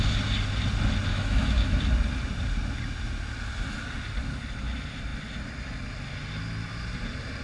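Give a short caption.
Motorcycle engine running under way with wind rushing over the microphone, the level swelling and easing.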